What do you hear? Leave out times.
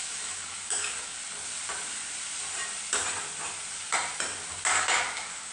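Metal ladle stirring and scraping chopped onion frying in oil in a metal pan on a gas burner. Under a steady sizzle the ladle clicks against the pan now and then.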